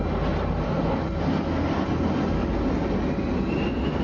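Airbus A320 airliner's jet engines running during a low, slow pass, a loud steady rush with a faint rising whine in the last second and a half.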